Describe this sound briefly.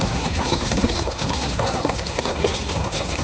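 Caged quail and chickens: a busy patter of many small clicks and taps, with a few short, soft bird calls.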